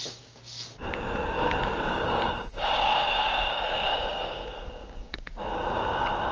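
Heavy breathing: soft, quick breaths at first, then from about a second in much louder, drawn-out breaths in long stretches that break off sharply twice.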